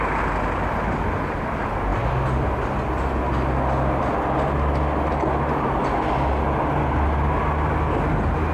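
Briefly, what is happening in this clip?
Steady city street and traffic noise picked up from a moving bicycle, with a constant low rumble.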